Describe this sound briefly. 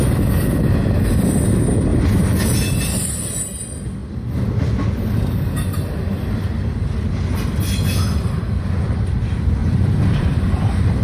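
Double-stack container well cars of a Union Pacific intermodal freight train rolling past close by: a steady, loud rumble of steel wheels on rail. Brief high-pitched wheel squeals come a few times.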